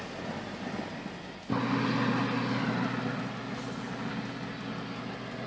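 Steady engine noise, a rushing sound over a low hum, which comes in suddenly louder about one and a half seconds in.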